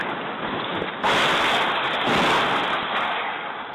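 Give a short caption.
Artillery shell explosions: the loud rumbling noise of a blast carries on.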